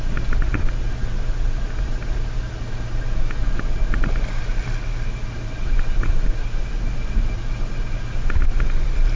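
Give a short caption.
Party boat's engine running steadily, a low drone with a few steady tones over it.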